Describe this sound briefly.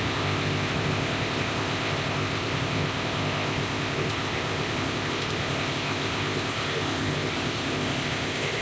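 Deutz-Fahr Agrotron M640 tractor engine running steadily, a low drone heard from inside the cab.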